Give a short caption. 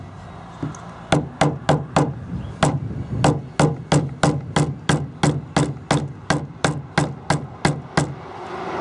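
A steel hammer taps repeatedly on the steel pin and shift stub of an NV4500 shifter lever, which lies on a wooden bench.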